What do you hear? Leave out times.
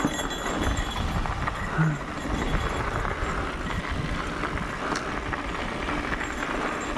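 Mountain bike rolling fast over a dirt singletrack: a steady rumble of tyres on dirt, with the bike rattling and knocking over bumps. A few short low sounds stand out.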